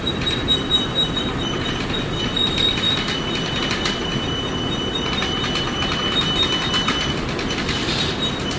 Overhead belt conveyor transporting sintered iron ore from Arcelor's Ougrée sintering plant to the blast furnace in Seraing. The noise of this conveyor used to be one of the most characteristic features in the area and has even been immortalised in the soundtracks of several films by the Frères Dardenne. Binaural recording. Zoom H2 with OKM ear mics.